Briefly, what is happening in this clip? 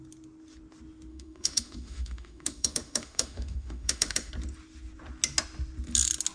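Ratcheting crimping tool clicking in short runs as its jaws close on a cable lug for 10 mm² cable, over a steady hum.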